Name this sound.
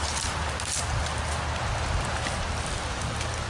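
river water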